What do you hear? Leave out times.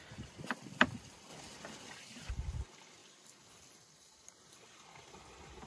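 Hands working coarse salt into a raw whole lamb carcass on a wooden board, with a knife stabbing slits into the meat.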